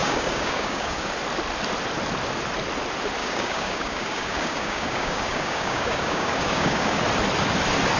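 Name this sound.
wind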